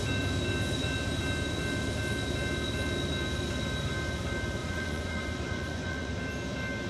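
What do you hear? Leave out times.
Norfolk Southern diesel-electric freight locomotives, among them a GE AC44C6M, working hard under load up a steep grade.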